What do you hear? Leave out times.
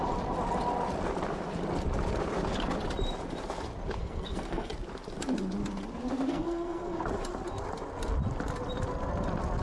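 Fat-tire electric bike climbing a rocky trail: the electric hub motor whines under load.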